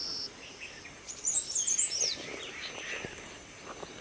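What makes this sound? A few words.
bird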